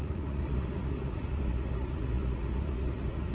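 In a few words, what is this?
background noise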